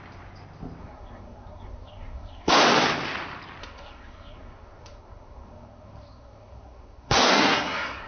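Two shots from a Marlin Papoose .22 LR semi-automatic rifle with a 16-inch barrel, firing CCI Stinger 32-grain hypervelocity rounds, a little under five seconds apart. Each is a sharp crack that trails off over about a second.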